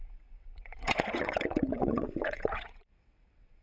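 River water sloshing and gurgling against a waterproof action camera held at the surface, washing over the housing for about two seconds and then cutting off abruptly.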